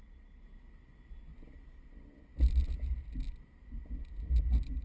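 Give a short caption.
Mercedes G320 crawling slowly off-road: a low, steady rumble with several heavy thumps.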